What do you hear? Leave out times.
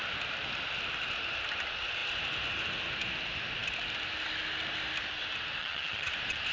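Rain falling: a steady hiss with scattered faint ticks of drops.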